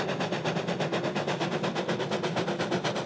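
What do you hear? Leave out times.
Steam locomotive Ab 608, an NZR Ab class, passing with its train.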